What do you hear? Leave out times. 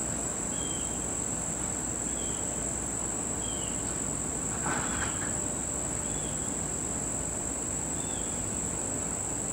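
Steady high-pitched insect chorus.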